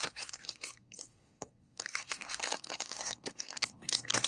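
Light crinkling and rustling of handled material, made of many small scratchy crackles that come thickest a little past the middle.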